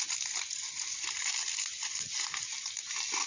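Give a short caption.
Dry maize stalks, leaves and husks rustling and crackling as fully dried ears of corn are pulled and husked by hand.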